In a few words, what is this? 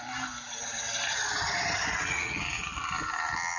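motorbike engine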